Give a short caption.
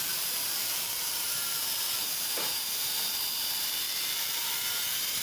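A cordless drill stops just as the sound begins, and loose clicks and knocks of tools and wood follow.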